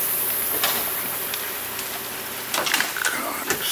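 A boat's bow pushing through a dense floating mat of water hyacinth, with irregular crackling and snapping of the plants' leaves and stems, busiest near the end, over the steady hum of the boat's motor.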